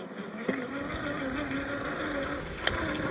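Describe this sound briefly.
Electric motor and gear whine of a scale RC rock crawler on the move, the pitch gliding up and down with the throttle, with scattered clicks and knocks from the tyres and chassis on the terrain.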